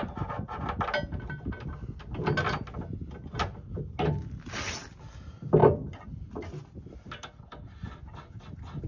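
Plow bolts being worked through the holes of a CAT 637 scraper's steel router bit and its mount: irregular metal clinks, scrapes and knocks, with a longer scrape about four and a half seconds in and a sharp knock just after.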